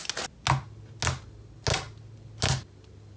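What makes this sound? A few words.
slime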